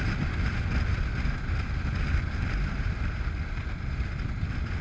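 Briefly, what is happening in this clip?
Honda NC700X parallel-twin motorcycle engine running at steady road speed, mixed with wind rushing over the microphone.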